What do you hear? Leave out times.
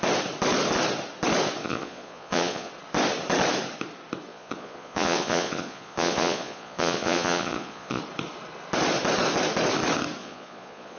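Ardi Showbox Fascination, a pre-fused single-ignition firework cake, firing.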